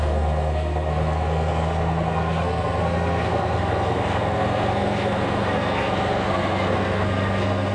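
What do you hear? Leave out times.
Scania V8 diesel truck engine heard from inside the cab, running under load as the truck drives along.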